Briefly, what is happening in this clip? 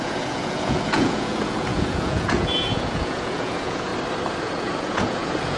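SUV engines running as the vehicles roll slowly over the field, with four sharp knocks spread through the clip.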